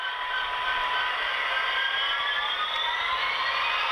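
Soundtraxx Tsunami 1 sound decoder in an HO-scale Athearn Genesis SD70 playing its diesel locomotive engine sound through the model's small onboard speaker, the engine note rising in pitch from about halfway through as throttle is applied and the model starts to move.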